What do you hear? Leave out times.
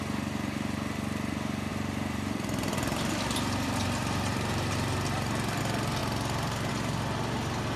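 The small engine of a Hasatsan H 130 self-propelled hazelnut harvester runs steadily.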